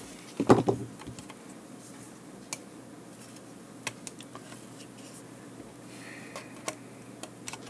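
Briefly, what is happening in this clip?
Small hand tools clicking and tapping at a workbench during fine soldering on a circuit board: irregular light clicks.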